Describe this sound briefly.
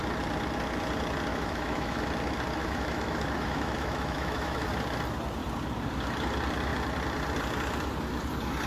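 FDNY fire apparatus diesel engines idling steadily at close range.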